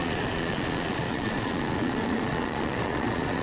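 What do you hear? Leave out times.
E2 series 1000 Shinkansen, coupled to an E3 series set, starting out of the station and gathering speed past the platform.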